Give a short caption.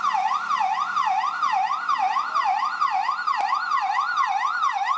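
Police car siren sounding a fast warble.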